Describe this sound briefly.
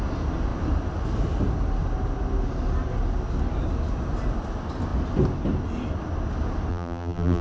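New York City subway train running through a station, heard from inside the car: a steady rumble of wheels on the rails.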